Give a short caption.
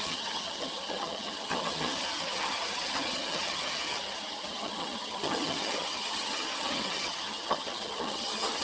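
Large band sawmill running, its blade ripping a wooden plank with a steady hiss.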